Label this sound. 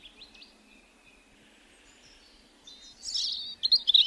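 songbird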